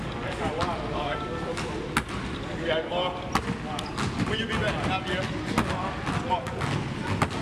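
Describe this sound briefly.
Basketball dribbled hard and fast, over and over, on a hardwood gym floor, with frequent sharp bounces throughout.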